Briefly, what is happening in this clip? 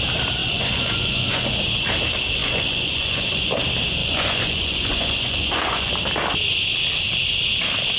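Insects chirring steadily in high, shrill bands.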